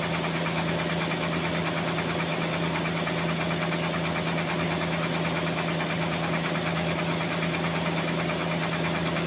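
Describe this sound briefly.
Sawmill machinery running steadily: a constant, unchanging machine drone with one strong low hum.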